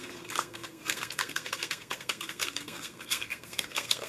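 Makeup packaging being handled and opened: a run of small irregular plastic clicks and taps, several a second.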